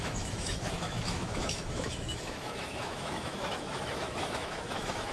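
Busy street noise thick with rapid mechanical rattling and clicking.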